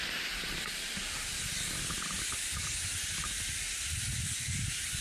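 Steady high hiss of forest outdoor ambience, with a few faint short chirps. Low rumbling bursts on the microphone grow stronger in the last second and a half.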